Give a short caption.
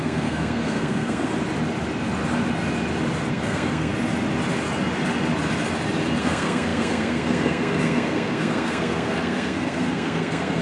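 Double-stack intermodal container train rolling past: a steady rumble and clatter of steel wheels on the rails as the loaded well cars go by.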